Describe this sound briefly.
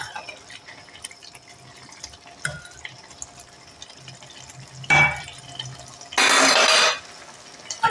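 A metal spoon stirring and scraping minced meat and gourd in a metal pot: irregular scrapes and clanks against the pot's sides and bottom.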